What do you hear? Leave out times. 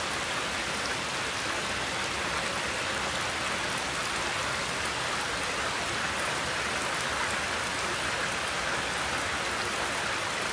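Heavy hurricane rain pouring down on a lawn and trees: a steady, even hiss without a break.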